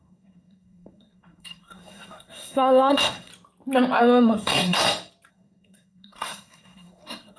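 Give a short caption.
Breakfast eating sounds: a fork clinking and scraping on a plate.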